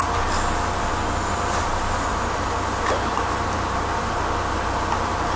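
Steady low hum and hiss of room tone, with a few faint ticks scattered through it. No clear sound of the vape being drawn on stands out.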